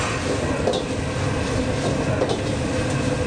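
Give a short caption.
Fried rice sizzling in a hot wok while a metal ladle scrapes, stirs and knocks against the pan many times in an irregular rhythm, with a steady hum underneath.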